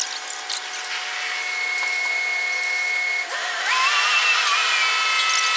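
Segment-erection gantry's hoist machinery whining as a precast concrete box-girder segment is lifted: a steady whine rises in pitch about three and a half seconds in, then holds, over a constant mechanical hiss.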